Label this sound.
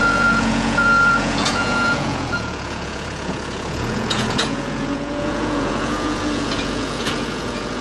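backhoe loader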